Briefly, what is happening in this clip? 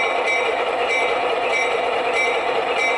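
Onboard sound system of a USA Trains NW2 G-scale model diesel switcher.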